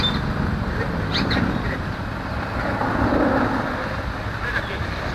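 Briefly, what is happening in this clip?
Outdoor city park ambience: a steady hum of distant traffic with a few short bird chirps.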